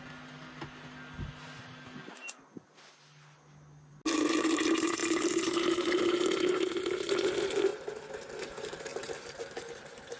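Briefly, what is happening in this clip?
Water pouring into a glass pitcher of tea.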